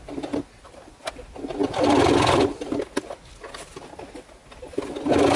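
Brother household sewing machine stitching through several layers of suede leather in two short runs, about two seconds in and again near the end, with handling clicks between. It is struggling with the thick layers.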